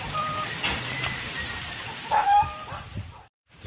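Outdoor background noise with a few short pitched sounds and one loud, short call about two and a half seconds in. The sound then drops out to silence for a moment near the end.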